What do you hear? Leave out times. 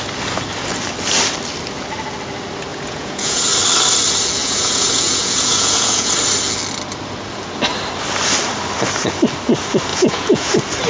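Bait-runner fishing reel working as a hooked barbel is played on a bent rod.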